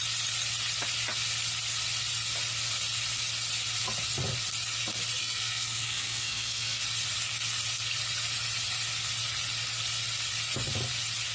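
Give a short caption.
Fried pork ribs, onion and pineapple chunks sizzling in a stainless steel saucepan as they sauté, a steady hiss over a low steady hum.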